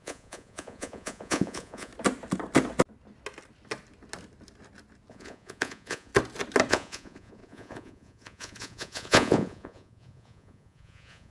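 Irregular sharp cracks, snaps and knocks of the glued seam of a 1964 Corvette's fiberglass front end breaking loose as it is pried and worked apart, stopping about nine and a half seconds in.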